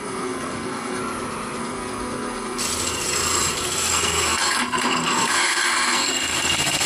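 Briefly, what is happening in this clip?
A wood lathe runs quietly.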